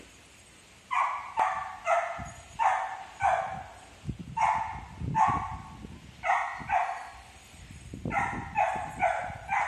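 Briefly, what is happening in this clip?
A dog barking over and over in short single barks.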